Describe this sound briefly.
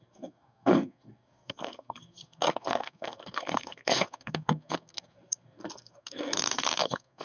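Trading-card packaging and plastic card holders being handled: intermittent scraping, crinkling and clicks as a box is opened and cards are taken out.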